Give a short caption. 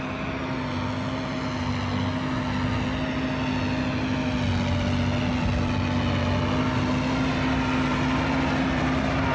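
Engine running steadily, growing gradually louder.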